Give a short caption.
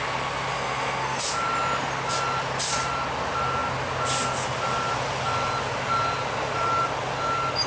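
Heavy truck reversing.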